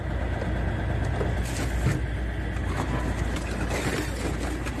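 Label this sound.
freight train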